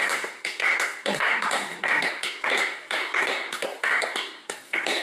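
Nylon-string classical guitar strummed hard in a quick, even rhythm, with a heavy stroke about every half second and lighter strokes between. The strumming stops with a final chord about five seconds in that rings and fades.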